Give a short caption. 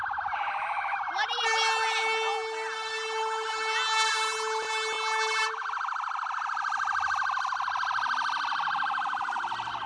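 Fire truck siren passing in a fast yelp.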